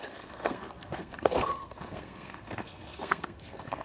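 Footsteps of people walking along a path, irregular steps about every half second.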